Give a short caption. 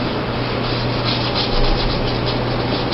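Paintbrush strokes rubbing on a stretched canvas: quick scratchy strokes that come in runs, over a steady low hum.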